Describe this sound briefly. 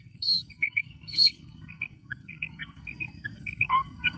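Recorded calls of a female quail (batair) played as a hunting lure.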